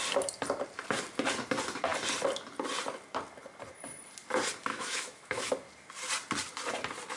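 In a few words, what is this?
spatula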